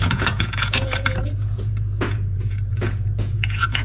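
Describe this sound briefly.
Metal fork and knife cutting fried chicken on a ceramic plate: irregular scrapes and clinks of metal against the plate, over a steady low hum.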